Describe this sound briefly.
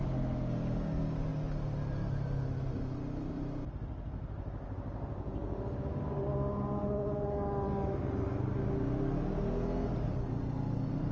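Yamaha R25's parallel-twin engine running through a Proliner TR1R slip-on exhaust.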